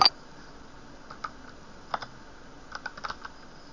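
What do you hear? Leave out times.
Typing on a computer keyboard.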